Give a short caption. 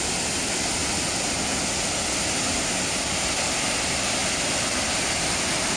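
Whitewater rapids of the Mekong at Somphamit Falls rushing between rock ledges: a steady, unbroken rush of water.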